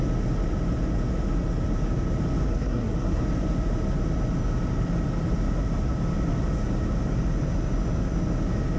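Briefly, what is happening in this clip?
Helicopter in steady flight: a constant heavy rotor and engine rumble with a steady high whine over it, unchanging throughout.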